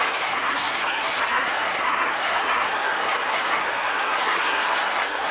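Steady outdoor background hiss picked up by a trail camera's microphone, with a faint high constant whine and a few faint bird chirps. A sharp click comes near the end.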